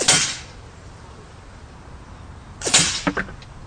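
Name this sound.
air rifle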